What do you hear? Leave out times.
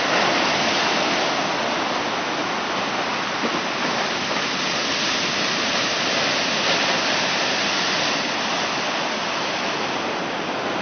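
Surf breaking and washing up a gravel beach: a steady rush of waves that swells and eases as each set comes in.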